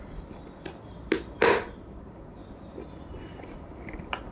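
Two sharp plastic snaps about a third of a second apart, a little over a second in: the latches of a hard plastic watch case being unclipped. There is a fainter click just before them and another near the end.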